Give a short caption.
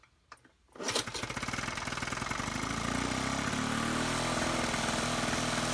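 Two-stroke engine of an International Harvester Cub Cadet 3322 push lawn mower being pull-started: two short bursts as the recoil starter is pulled.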